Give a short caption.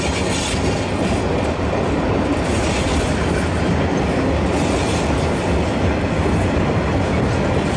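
Freight train's container wagons rolling past close by.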